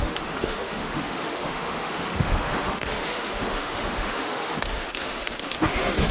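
Footsteps and brushing through forest undergrowth of a person climbing a steep slope, as scattered clicks and a few low thumps, over a steady rushing noise.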